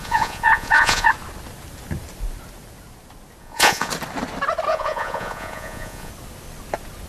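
Wild turkey tom gobbling loudly, then a single sharp snap about three seconds in, followed by another gobble right after.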